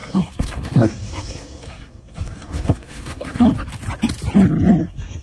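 A large dog and a puppy at play, making a few short dog vocal sounds spread through, the longest one near the end.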